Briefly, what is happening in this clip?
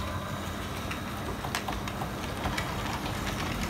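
H0-scale model diesel railcar train (Roco VT 11.5 TEE) rolling along the track.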